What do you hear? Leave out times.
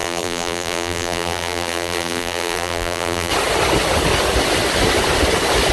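Atlantic surf breaking and washing on the beach, with onshore wind buffeting the microphone in a gusty low rumble.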